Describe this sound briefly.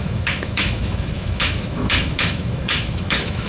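Chalk writing on a blackboard: a string of sharp, irregular taps as the chalk strikes and lifts from the board, over a steady low hum.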